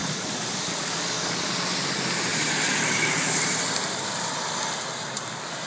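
Road vehicles driving past close by: tyre and engine noise that swells about halfway through and then eases off.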